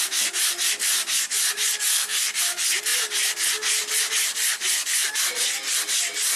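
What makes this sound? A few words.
sanding block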